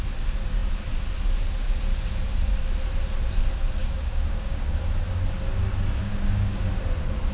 st pauls parish church of north sunderland and seahouses ... inside the porch ... dpa 4060s clipped to bag to zoom h5 ...